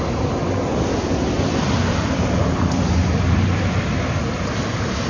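A steady rushing noise with a low rumble under it, with no distinct calls or knocks.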